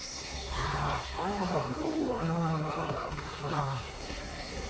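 Lion roaring: from about a second in, a series of deep, repeated calls, each rising and falling in pitch.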